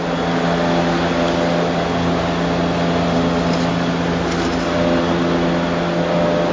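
A steady mechanical hum made of several held pitches, unchanging throughout. About four and a half seconds in there is a brief light scrape as the engine oil dipstick is drawn out of its tube.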